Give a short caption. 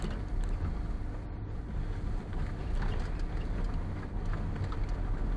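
Inside a car driving slowly over a rough gravel lane: a steady low engine and tyre rumble with scattered knocks and rattles from the bumpy surface.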